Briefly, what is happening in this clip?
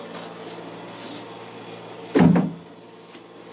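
Mats being lifted by hand off the top of a sailboat's keel box.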